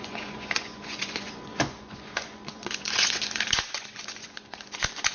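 Foil trading-card pack wrapper being torn open and crinkled by hand, after a few light clicks of cards being handled; the crinkling is loudest about two and a half seconds in and comes again near the end.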